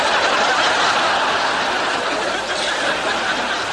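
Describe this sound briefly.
Studio audience laughing.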